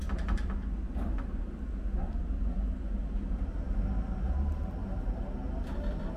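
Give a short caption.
German subway train running.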